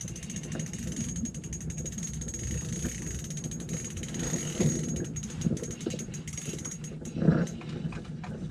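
A spinning reel being cranked to bring a hooked walleye up through an ice hole: a fast, even ticking of the reel's gears with a thin high whine, which stops about seven seconds in. A short low noise follows near the end.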